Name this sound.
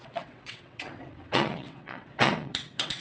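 torque wrench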